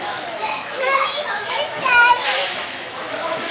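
Young children's voices shouting and chattering indistinctly across an ice rink, with a high-pitched call standing out about one and a half seconds in.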